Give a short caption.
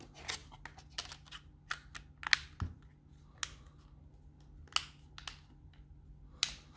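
Smartphone back cover being pressed onto the phone, its plastic clips snapping into place one after another as it is fitted around the edges.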